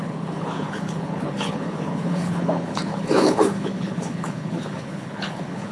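People eating rice and curry by hand: scattered chewing and lip-smacking clicks over a steady low hum, with a louder brief double smack about three and a half seconds in.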